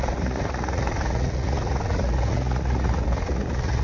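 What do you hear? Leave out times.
Helicopter hovering low and setting down on a helipad, its rotor turning and engine running loud and steady, with a steady high whine over the rotor noise.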